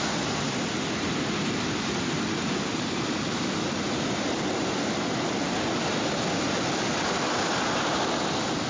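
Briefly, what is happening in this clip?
Heavy surf breaking and washing over a sandy beach around a grounded wooden fishing boat, with wind on the microphone. The sound is a loud, continuous wash.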